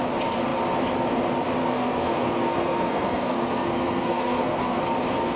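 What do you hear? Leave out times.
Polysius vertical roller mill running.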